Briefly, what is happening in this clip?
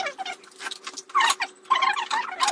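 Pani puri being eaten close to the microphone: crunching of the crisp puri shells and wet chewing, in short irregular bursts.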